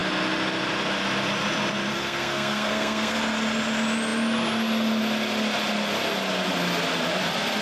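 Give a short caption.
Turbocharged Farmall pulling tractor engine running hard under load.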